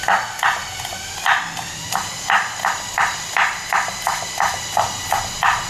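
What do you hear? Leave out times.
Kitchen knife chopping garlic cloves on a wooden cutting board.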